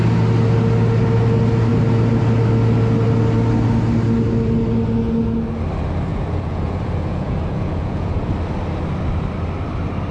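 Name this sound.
farm machinery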